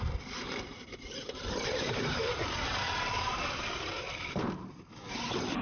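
Radio-controlled monster truck driving and jumping on a dirt track, its motor whining under the noise of tyres on dirt, with a few knocks from landings and ramps. The sound drops away briefly about five seconds in.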